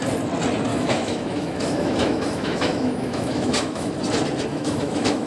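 Narrow-gauge sugar-railway passenger cars rolling over a steel girder bridge: a steady rumble of wheels on rails, with clacks about twice a second as the wheels cross rail joints.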